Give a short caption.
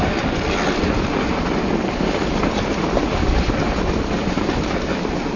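Wind buffeting the microphone over the steady rolling noise of a mountain bike's tyres on a rocky, gravelly trail, with scattered clicks and rattles from stones and the bike.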